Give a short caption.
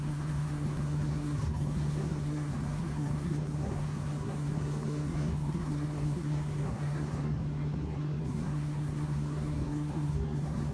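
Five-axis automatic door-spraying machine working in its spray booth.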